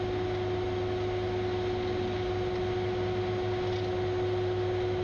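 Dash 8 Q400's twin Pratt & Whitney PW150A turboprops and six-bladed propellers at takeoff power, heard from the cockpit during rotation and liftoff. It is a steady drone with one held tone over a low propeller hum and the rush of air.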